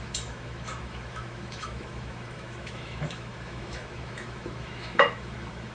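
Metal chopsticks clicking lightly against a glass plate while picking up stir-fried noodles: a scattering of small, irregular ticks, with one louder, sharper sound a little past four and a half seconds in. A steady low hum runs underneath.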